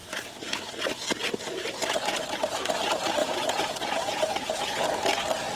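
Wooden spatula stirring sugar into a thick paste of ground tender coconut in a brass pan, the wood scraping and clicking rapidly against the metal, with a faint ring from the pan.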